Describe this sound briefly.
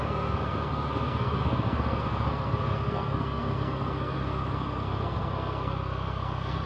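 Engine of a moving road vehicle running steadily with a low drone, heard on board.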